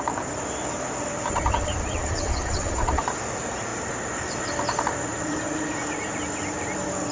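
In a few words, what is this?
insects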